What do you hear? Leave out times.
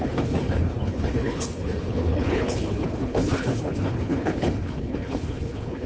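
Intermodal freight train of container well cars rolling past close by: continuous loud rumble of steel wheels on rail, with repeated sharp wheel clacks and a steady tone running under it.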